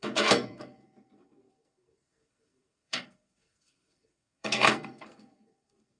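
Two loud clattering knocks on sheet steel with a short metallic ring, about four seconds apart, and a lighter tap between them: plastic fluid reservoir pots being set into a welded steel bracket on the car's inner wing.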